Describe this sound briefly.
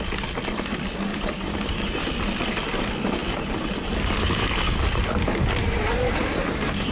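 Mountain bike riding down a dirt trail: tyre noise on the dirt, with scattered knocks and rattles from the bike over bumps, and wind rumbling on the handlebar camera's microphone.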